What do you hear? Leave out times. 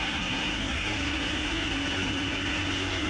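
Motorcycle engine on a track lap, revving up through the gears on the straights and dropping off each time it slows for a corner, several times over.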